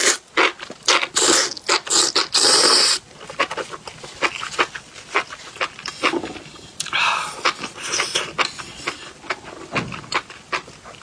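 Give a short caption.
Close-miked eating of spicy enoki mushrooms in chili-oil broth.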